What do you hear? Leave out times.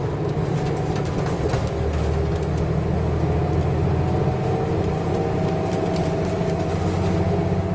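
Hino Blue Ribbon II city bus with a five-speed manual gearbox, heard from inside the cabin while driving: the engine runs steadily under load.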